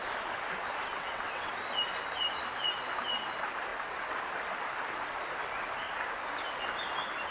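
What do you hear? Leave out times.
Steady background noise with scattered faint bird chirps.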